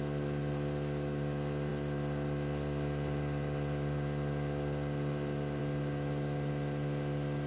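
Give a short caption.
A small motorboat's engine running steadily under way, holding one constant pitch without revving up or down.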